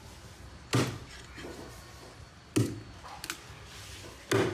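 Meat cleaver chopping raw meat on a round wooden chopping block: three sharp chops about two seconds apart, with a lighter knock between the second and third.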